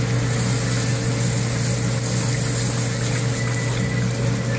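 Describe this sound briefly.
Oil sizzling around a puri deep-frying in a karahi, over a steady low drone.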